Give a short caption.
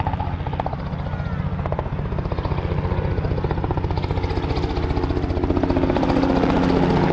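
Robinson R44 Raven II helicopter flying past close overhead: rapid rotor beat over the running six-cylinder Lycoming IO-540 engine.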